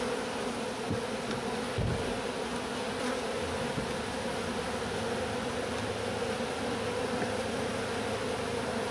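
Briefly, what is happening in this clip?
Steady hum of many honeybees flying around an opened hive, with a few faint knocks.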